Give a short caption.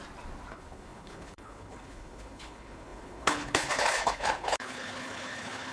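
A brief clatter.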